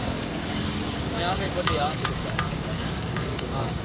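Food frying and sizzling on a street-stall griddle, with a few sharp clinks about halfway through and another near the end.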